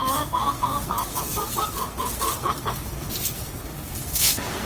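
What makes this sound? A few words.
chicken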